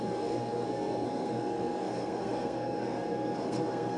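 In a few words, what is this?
room hum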